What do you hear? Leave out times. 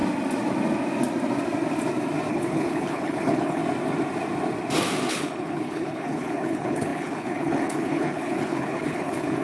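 Sawdust burner firing at full flame: a steady rushing noise from the flame jet and its air blower, with a faint hum running through it. A few sharp cracks break in now and then.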